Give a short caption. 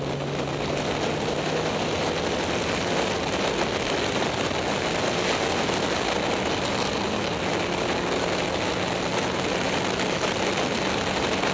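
Caterham SP/300.R race car at speed on track from its open cockpit.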